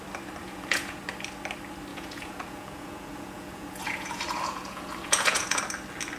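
Falsa sharbat poured into a glass over ice, a short filling sound about halfway through, with a few glass and ice clinks before and after it, over a steady low hum.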